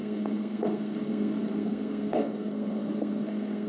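A steady low electrical hum, with two sharp short knocks about a second and a half apart and a fainter one near the end, from objects being handled on a tabletop.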